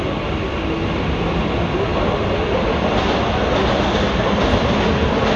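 Mumbai suburban electric local train (Western Railway EMU) running past along the platform, a steady rumble of wheels on rails that grows gradually louder.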